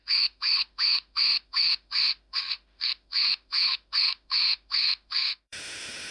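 A quick, even run of about fourteen duck quacks, a little under three a second. Near the end they stop and a steady, quieter hiss takes over.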